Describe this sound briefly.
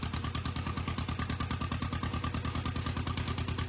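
John Deere two-cylinder tractor engine, just started after sitting for a couple of months.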